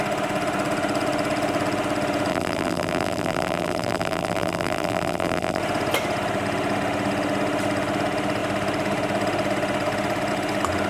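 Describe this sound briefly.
Milling machine running steadily with an even hum while a hand-ground single-point cutter takes a full-depth pass into a plastic gear blank, cutting one tooth gap.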